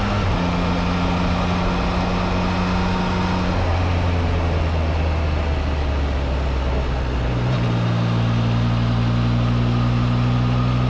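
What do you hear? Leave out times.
Triumph Trident 660's inline three-cylinder engine running steadily under a riding motorcyclist. Its note jumps in pitch suddenly several times, as gears are changed.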